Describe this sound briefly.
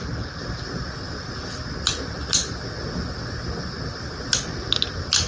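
Sharp metallic clicks from the action of a Remington Model 95 double-barrel derringer being worked by hand, about a dozen and a half single clicks and quick pairs, irregularly spaced.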